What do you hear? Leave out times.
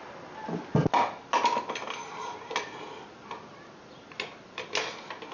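Metal rod and nut of a clay extruder's ram clinking and knocking against its grey plastic tube sections as the parts are handled and slid together by hand.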